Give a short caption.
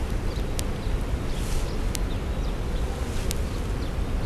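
Mass of Italian hybrid honey bees from an opened bee package buzzing as a steady, dense hum.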